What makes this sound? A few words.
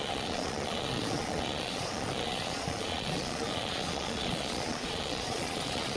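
insects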